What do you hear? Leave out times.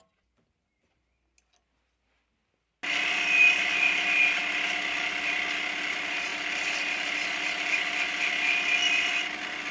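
Mini lathe running with a steady whine while a boring bar cuts inside a part in the chuck.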